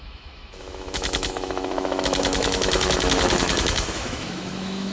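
Rapid machine-gun fire in two bursts: a short one about a second in, then a longer one that stops abruptly near four seconds, over a steady hum.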